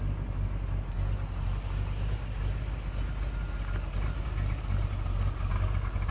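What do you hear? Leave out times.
1969 Corvette's numbers-matching 350 cu in, 350 hp small-block V8 idling steadily.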